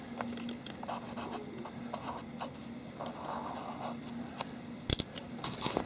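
Felt-tip marker writing numbers on paper in short scratchy strokes. A sharp click near the end, as the marker is set down.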